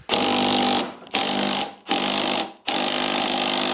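Cordless impact wrench hammering in four bursts of the trigger, the third tailing off. It is driving the screw of a clamp-type coil-spring compressor to squeeze the thick coil spring off a strut.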